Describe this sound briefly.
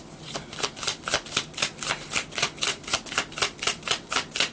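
Tarot deck being shuffled by hand overhand: runs of quick soft card flicks as small packets fall from one hand onto the deck in the other, broken by a few short pauses and a few stronger single taps.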